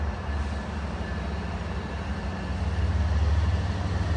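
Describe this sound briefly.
Passenger trains moving through a rail yard.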